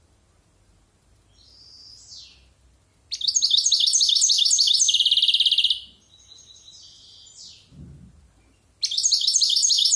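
European goldfinch singing: two loud phrases of rapid twittering notes, starting about three and a half and about nine seconds in, each closing with a fast trill, with softer notes between them. A short low thump comes about eight seconds in.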